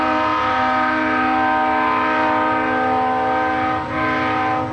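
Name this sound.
train horn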